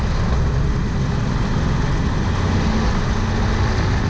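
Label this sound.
aircraft engine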